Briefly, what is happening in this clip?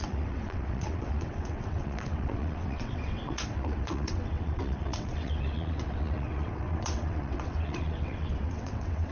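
Parrots feeding: irregular sharp clicks and taps of beaks pecking and cracking seeds, over a steady low rumble.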